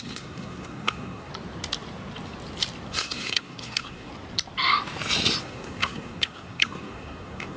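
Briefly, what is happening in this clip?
A person eating rice and grilled quail by hand close to the microphone: chewing with many short sharp clicks and smacks, and a few louder crunchy bites.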